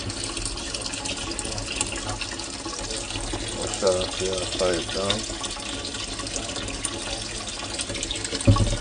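Kitchen faucet running steadily into a stainless steel sink, the water splashing. A single dull thump just before the end.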